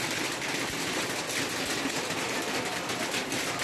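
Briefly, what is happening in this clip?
Heavy hail falling: a loud, dense hiss of countless small impacts of hailstones on the road, vehicles and roofs.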